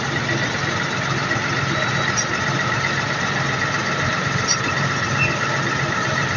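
Truck-mounted borehole drilling rig's engine running steadily at a low hum, with a few faint clicks.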